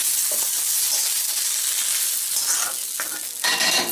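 Cooked tomatoes sizzling in a hot kadai as a spoon scrapes them out. Near the end come a few sharp knocks of the spoon against the pan and mixer jar.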